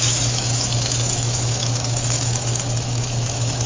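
Breaded tilapia fillets pan-frying in a skillet, just turned onto their second side: a steady sizzle.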